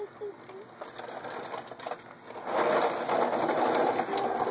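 A baby walker's plastic wheels rolling and rattling over rough concrete, a grainy clattering that grows much louder about two and a half seconds in as it moves faster.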